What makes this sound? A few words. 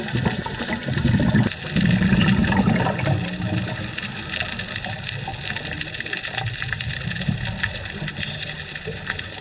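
scuba bubbles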